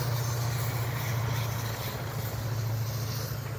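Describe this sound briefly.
Diesel-hauled Hazrat Nizamuddin–Vasco Goa Superfast Express passing.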